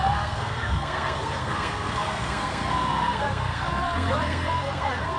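Crowd of many people talking and calling out at once, with no single voice standing out, over a low rumble and a steady thin tone.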